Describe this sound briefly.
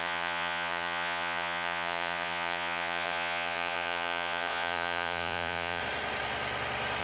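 International DT466 diesel engine of a 2009 Sterling L9500 dump truck idling with a diesel clatter, just after starting.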